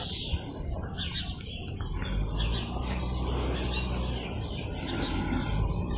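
Small songbirds chirping faintly, a scatter of short calls that comes and goes.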